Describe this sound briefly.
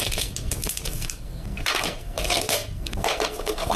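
Small plastic zip-lock bags of hamster treats crinkling and rustling as they are handled and unzipped. Dense, irregular crackles and clicks run throughout, with small dry treats clicking against the plastic.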